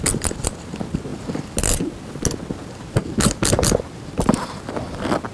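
Small metal nuts being handled and fitted onto screws, clicking and scraping in irregular clusters of sharp clicks.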